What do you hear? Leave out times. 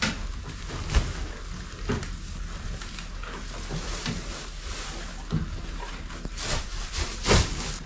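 Small square hay bales thrown off a stack, landing on the barn floor with dull thuds; a few separate knocks come spread out.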